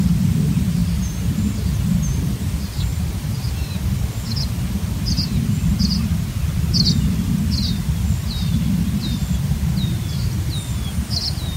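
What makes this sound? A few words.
animal chirps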